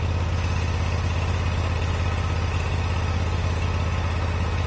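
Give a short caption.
Portable bandsaw sawmill's engine running steadily.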